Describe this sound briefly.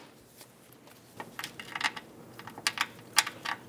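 A cordless power tool spinning a socket to run down and snug a bolt on the strut bracket.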